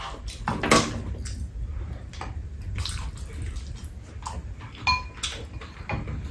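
Eating at a shared meal: spoons and metal chopsticks tapping and scraping against bowls, a pan and a metal tray, with one short ringing clink about five seconds in, along with the mouth sounds of eating.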